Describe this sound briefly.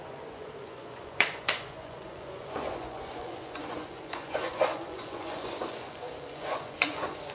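Wooden spatula stirring raw rice and green peas as they fry in a metal pot, with a steady low sizzle and many short scrapes and taps of the spatula against the pot. The rice is being toasted before water goes in for polao.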